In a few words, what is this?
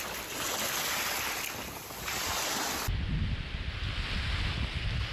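ocean waves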